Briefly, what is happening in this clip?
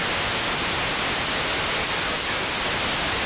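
Steady FM static hiss from a software-defined radio receiver tuned to the ISS amateur downlink on 145.800 MHz, with no voice on the channel.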